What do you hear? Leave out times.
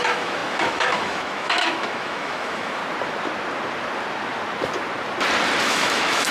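Small sheet-metal wood stove clanking and rattling as it is lifted and carried.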